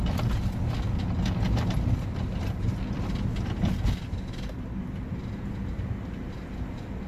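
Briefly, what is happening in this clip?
Car engine and tyre rumble heard from inside the cabin while driving: a steady low drone with a few sharp knocks here and there.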